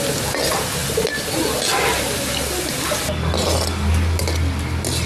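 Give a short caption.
Battered onion pakodas deep-frying in hot oil in an iron kadai, sizzling steadily. A slotted metal spoon scrapes and stirs through them, knocking sharply against the wok a few times.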